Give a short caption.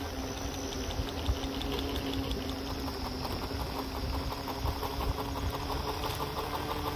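Halo Rover hoverboard's electric motors whining steadily, the pitch drifting slowly up and down with speed, over a low rumble of the wheels rolling on concrete.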